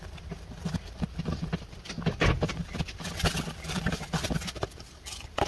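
Firm, fridge-chilled butter being rubbed down a hand grater: a run of short, uneven scraping strokes, with a sharper knock about two seconds in and two more near the end.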